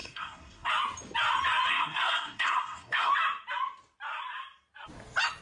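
Dogs vocalising. First comes a quick, even run of pitched yowling pulses, about seven a second, from a dog held and petted with its mouth wide open. About half a second in, a beagle gives high-pitched excited yelps and barks for about three seconds.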